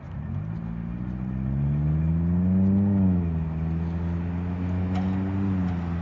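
A road vehicle's engine pulling away from a stop as traffic moves off over the crossing. Its note rises for about two and a half seconds, drops about two and a half seconds in, then holds steady.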